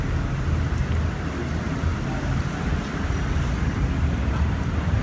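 City street ambience: a steady low rumble of traffic and urban background noise.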